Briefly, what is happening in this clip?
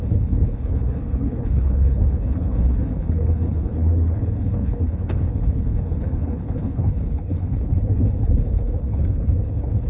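Steady low rumble of a car driving on the road, tyre and road noise with a faint steady hum.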